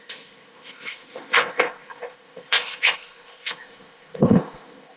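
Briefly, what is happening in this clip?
Scattered faint clicks and short scratchy taps.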